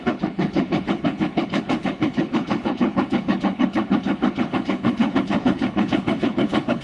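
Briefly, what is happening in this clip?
Steam locomotive working hard past with a train of coaches: rapid, even exhaust beats.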